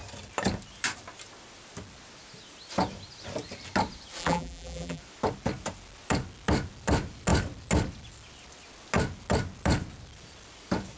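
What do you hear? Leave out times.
Side axe hewing a wooden snath grip.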